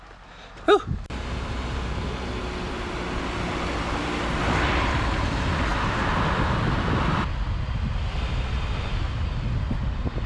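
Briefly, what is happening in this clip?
Car driving along a road: steady road and wind noise with a heavy low rumble, broken by two abrupt cuts.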